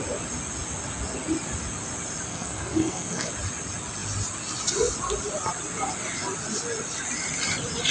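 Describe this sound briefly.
Crickets chirring steadily: a continuous high trill with a fast, even pulse. Faint scattered clicks and rustles sit beneath it.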